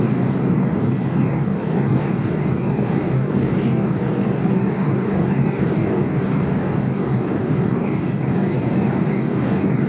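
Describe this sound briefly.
Steady in-flight cabin noise of a Boeing 787-8 Dreamliner: an even low rush of airflow and engine drone.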